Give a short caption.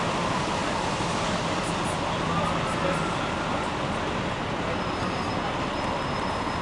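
Emergency vehicle siren wailing in slow rising and falling sweeps over loud, steady city street traffic noise.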